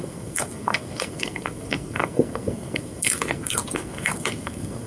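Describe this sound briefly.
Close-up eating sounds of a person biting and chewing a soft strawberry cream 'omelet', a sponge cake folded around whipped cream. Many short, sharp mouth clicks and smacks come at an irregular pace.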